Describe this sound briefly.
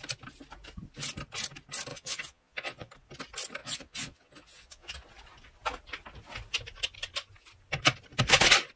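Irregular clicks, clinks and scrapes of tools and metal parts being handled.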